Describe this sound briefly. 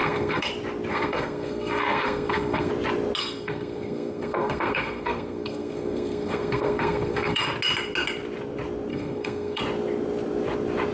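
A metal spoon stirring a damp ground-spice mix in a small glass bowl, with irregular clinks and scrapes of the spoon against the glass. A steady low hum runs underneath.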